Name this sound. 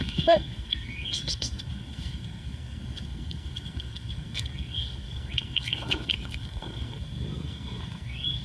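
birds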